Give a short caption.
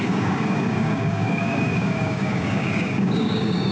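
Dense crowd noise of many people talking and calling out.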